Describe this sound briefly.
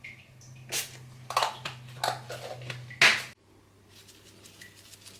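Pump-spray cooking oil hissing onto a frying pan.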